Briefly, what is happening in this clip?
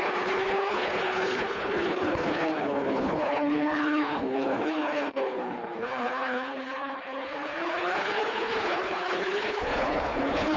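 Open-cockpit hillclimb sports prototype's racing engine at high revs, its pitch climbing hard under acceleration and dropping back on downshifts into the bends, several times over.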